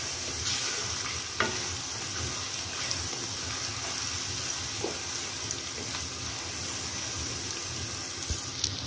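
Sliced onions and whole spices sizzling in hot oil in a nonstick wok, stirred with a plastic spoon that scrapes and ticks against the pan now and then. There is a brief louder burst of noise near the end. The onions are being fried toward light brown.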